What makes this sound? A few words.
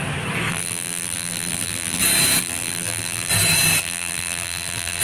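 drill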